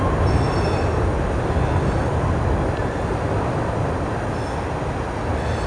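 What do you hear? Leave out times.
A train running past, its low rumble slowly fading, with high wheel squeal.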